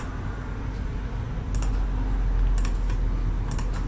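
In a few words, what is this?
computer keyboard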